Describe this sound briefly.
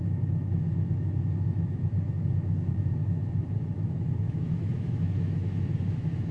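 Combine harvester running steadily: a constant low engine drone with a faint, steady high whine over it.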